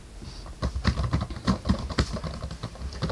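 Typing on a laptop keyboard: irregular key clicks starting about half a second in.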